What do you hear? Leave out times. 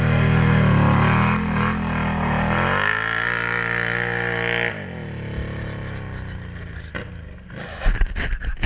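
Can-Am Renegade quad's V-twin engine revving hard under load as it churns through deep swamp water.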